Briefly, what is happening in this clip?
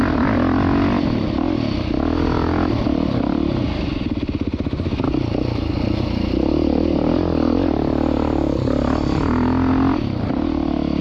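Beta 390 Race Edition's single-cylinder four-stroke engine revving up and down as the dirt bike is ridden hard, with clatter from the bike.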